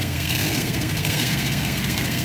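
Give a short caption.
Engine of a Dodge truck stuck in mud running hard at high revs, trying to drive out while under tow.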